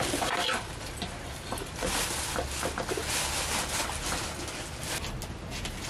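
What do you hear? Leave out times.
Knife cutting and handling raw meat over a metal bowl: soft scraping and rustling.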